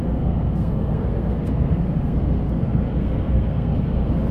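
Steady low drone of a truck's diesel engine and tyres, heard inside the cab while driving.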